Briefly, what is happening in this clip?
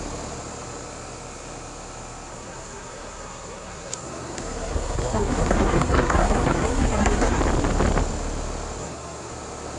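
Carrier central air-conditioner condensing unit running, with a steady low hum from its compressor and condenser fan.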